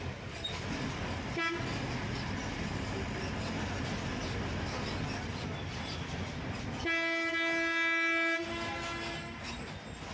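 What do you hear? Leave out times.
Steady engine and road rumble heard from inside a bus moving through traffic.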